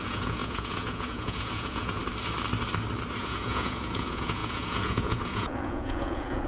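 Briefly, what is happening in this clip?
A stick (arc) welder's electrode burning against steel, crackling and hissing in two runs.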